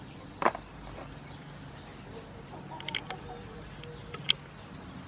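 A few sharp clicks and snaps from trimming and cleaning river prawns over a metal pot of water. The loudest comes about a second in, with two lighter ones later.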